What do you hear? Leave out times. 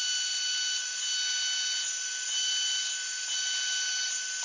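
Scattered clicks and snips of wire being cut and crimped.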